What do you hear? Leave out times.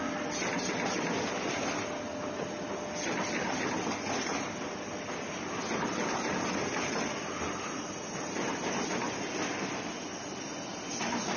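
Automatic corrugated-box partition assembly machine running.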